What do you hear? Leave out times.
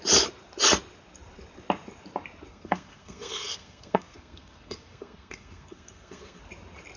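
Someone eating spaghetti: scattered wet mouth clicks.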